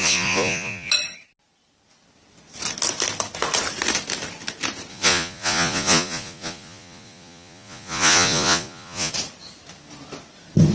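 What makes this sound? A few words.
cling film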